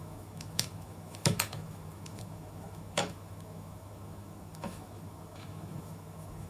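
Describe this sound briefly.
Small plastic Lego pieces clicking as they are handled, picked off a wooden table and pressed together: about eight sharp clicks at irregular spacing.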